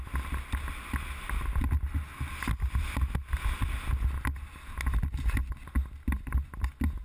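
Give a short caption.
Downhill mountain bike descending a rough dirt forest trail: continuous, irregular rattling and knocking from the bike over bumps and roots, over a steady low wind rumble on the helmet camera's microphone.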